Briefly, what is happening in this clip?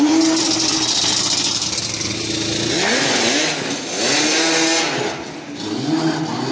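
Yamaha Banshee 350's twin-cylinder two-stroke engine, fitted with aftermarket exhaust pipes, being ridden hard: it revs up in quick rising sweeps and falls back again and again.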